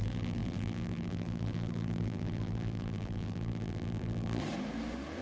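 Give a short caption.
Drag race car's engine held at a steady high rpm on the starting line.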